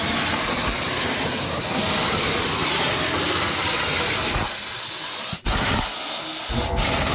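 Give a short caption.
CNC plasma cutter's arc hissing as it cuts aluminum sheet.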